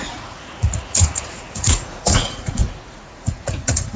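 Computer keyboard keystrokes clicking irregularly, about a dozen taps with one sharper click a little past the middle.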